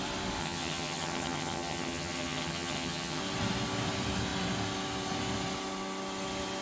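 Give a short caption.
Pressure washer running steadily.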